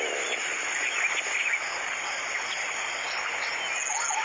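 Open grassland ambience: a steady outdoor hiss with many short bird chirps scattered through it and a thin high buzz throughout.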